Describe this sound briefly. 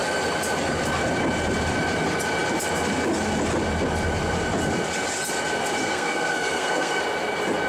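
Diesel locomotive heard from inside the cab while rolling: engine rumble, wheels clicking over rail joints, and a steady high wheel squeal.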